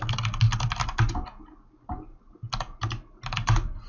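Computer keyboard typing: a quick run of keystrokes in the first second, then a pause and a few scattered keystrokes in the second half.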